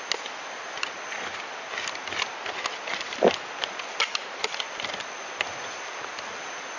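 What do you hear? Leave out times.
Tropical forest ambience: a steady hiss with a continuous high-pitched insect tone, over scattered light clicks and crackles of twigs and leaf litter.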